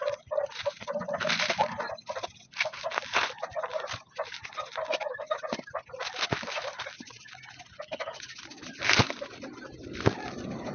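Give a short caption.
A paintbrush applying wood stain to a wooden frame in short, scratchy strokes and dabs, with chickens clucking.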